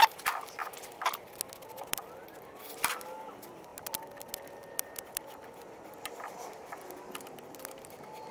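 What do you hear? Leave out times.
Sparse light clicks and scrapes of a razor blade trimming excess gasket material from the edge of a diesel accessory drive housing.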